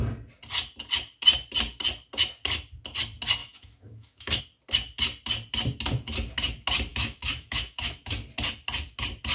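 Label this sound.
vegetable peeler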